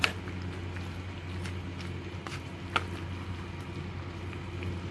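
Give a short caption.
Chicken and shiitake broth bubbling in a ceramic pot, with scattered sharp pops and clicks over a steady low hum.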